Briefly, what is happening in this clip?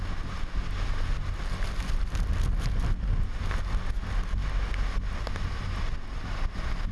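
Typhoon-force wind blowing hard and buffeting the microphone in a steady heavy rumble, with rain and storm-surge floodwater.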